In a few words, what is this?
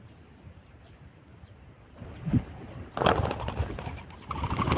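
bird wings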